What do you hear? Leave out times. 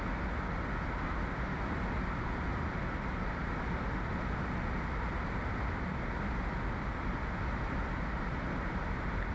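Steady road noise of a car cruising at highway speed: tyres on the road surface with the engine running underneath, strongest in the low end and unchanging throughout.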